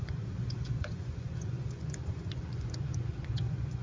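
25 W ultrasonic mist maker running under a cup of water and churning it into mist: a steady low hum with scattered small ticks and pops from the agitated water.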